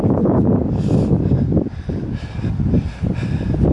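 Wind buffeting the camera microphone, an uneven low rumble that rises and falls in gusts.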